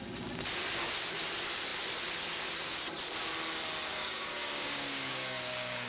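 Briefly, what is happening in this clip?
Portable fire pump's engine running hard under load, a loud steady drone.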